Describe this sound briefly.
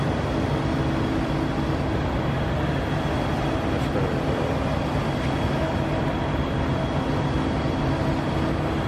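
Kuraki AKB-13 CNC horizontal boring mill running: a steady, even machine hum made of several held tones, with a thin high whine above them.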